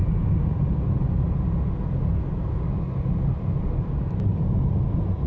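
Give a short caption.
Car driving on an asphalt road, heard from inside the cabin: a steady low rumble of engine and road noise.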